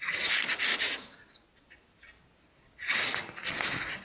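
Rustling and brushing of footsteps through grass, in two stretches of about a second each with a few small clicks.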